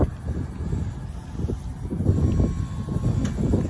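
Braun wheelchair lift raising its platform under power: its hydraulic pump runs as an uneven low rumble, with a faint steady whine for about a second in the middle, mixed with wind on the microphone.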